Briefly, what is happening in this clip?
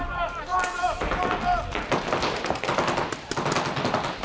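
Paintball markers firing in rapid strings of shots, several guns going at once, with voices calling out over the firing.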